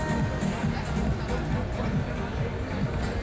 Sao Paulo, entrance to the Mercado Municipal (market hall)